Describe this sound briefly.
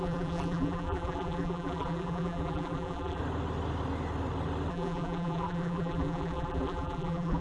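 Alstom-built Class M9 diesel-electric locomotive 866 running light, its engine droning steadily.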